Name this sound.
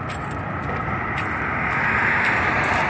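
traffic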